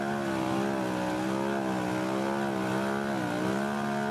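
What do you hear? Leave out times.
Quad ATV engine revving hard while the quad is bogged in deep mud.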